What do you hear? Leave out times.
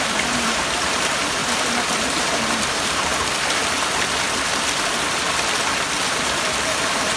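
Fountain water splashing steadily into a stone basin and spilling over its rim, a constant rushing hiss.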